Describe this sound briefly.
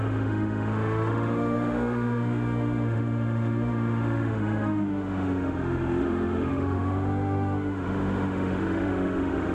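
Aprilia RS 660's 659 cc parallel-twin engine on its stock exhaust, running hard on the road. The revs rise and fall repeatedly as it accelerates and slows.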